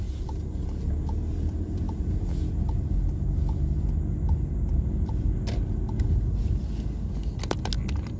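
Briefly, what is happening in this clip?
Steady low rumble of a moving car heard from inside the cabin, engine and tyres on a wet road.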